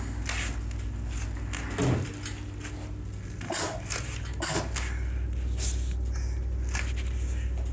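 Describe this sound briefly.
Scattered light clicks and knocks, as of small objects being handled, over a steady low hum.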